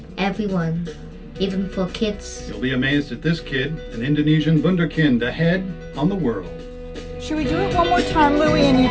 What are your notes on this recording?
Inside the studios at PRI's The World.